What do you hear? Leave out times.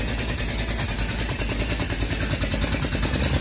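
Hydraulic tube bender's pump running steadily under load while it bends a steel roll-cage tube.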